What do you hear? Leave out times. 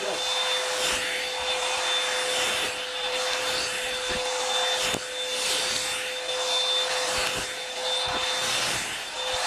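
Revlon One-Step hot air brush running.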